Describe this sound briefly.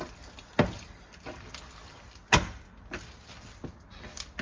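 Hands stretching and folding wet, bubbly ciabatta dough in its container during bulk fermentation: soft handling noises and scattered clicks.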